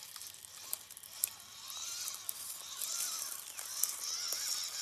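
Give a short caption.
Small electric motor and gearbox of a WPL C14 RC crawler whining as it crawls over bumpy ground in first gear, the whine rising and falling with the throttle and cutting out briefly several times.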